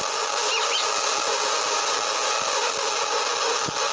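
MIG welder arc running on steel as a steady hiss, then cutting off near the end. It is shielded with 100% argon instead of the argon/CO2 mix, a gas the welder blames for spatter and a wandering arc.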